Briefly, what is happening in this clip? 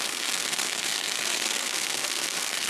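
Steady rain falling, a dense even patter of many small drops.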